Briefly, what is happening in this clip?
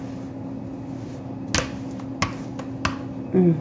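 Pizza dough being pressed out by hand and rolled flat with a plastic rolling pin on a plastic-sheeted counter.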